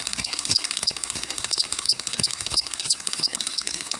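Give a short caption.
Fishing reel being wound in.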